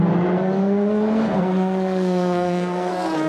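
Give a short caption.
Porsche 996 GT3 race car's 3.6-litre flat-six accelerating hard under full throttle, its loud pitch climbing through each gear and dropping at each upshift.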